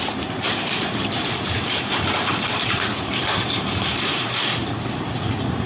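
Crinkling and rustling of a plastic snack packet as it is handled, opened and reached into, with irregular crackles and a few sharper, louder crinkles right at the start and about three and a half and four and a half seconds in.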